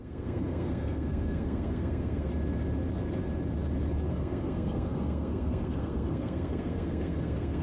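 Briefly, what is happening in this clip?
Steady rumble and running noise of a passenger train travelling at speed, heard from inside the carriage.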